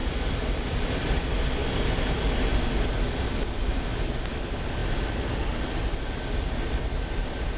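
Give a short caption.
Steady in-flight cockpit noise of a C-17 Globemaster III flying low: a loud, even rumble of its four turbofan engines and the airflow, with a few faint steady tones above it.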